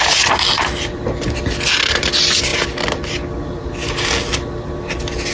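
Magazine pages being turned by hand, a few brief, soft paper rustles about a second or two apart.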